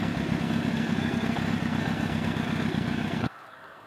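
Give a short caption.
Sportbike engine running through a MIVV aftermarket silencer.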